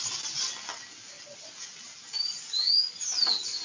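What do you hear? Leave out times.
Food sizzling in a frying pan, with clinks of a utensil against the pan.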